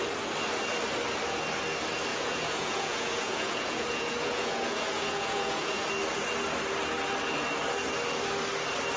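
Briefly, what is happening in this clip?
Hoover Tempo Widepath upright vacuum cleaner running steadily on a bare concrete floor: a constant motor drone with a steady hum and a faint high whine.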